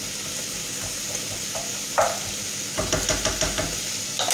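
Artichoke pieces frying in oil in a pan, with a steady sizzle. A utensil knocks once about two seconds in, clicks quickly against the pan a little after three seconds, then knocks again near the end.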